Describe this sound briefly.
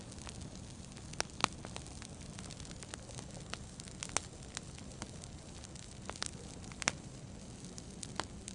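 Wood fire crackling in a fireplace.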